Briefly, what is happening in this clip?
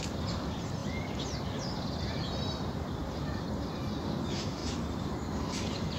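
Small birds chirping.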